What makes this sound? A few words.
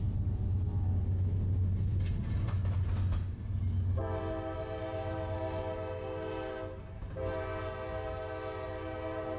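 model train horn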